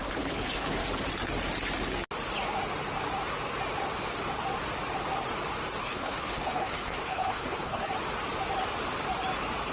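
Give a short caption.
Outdoor field ambience with a steady hiss.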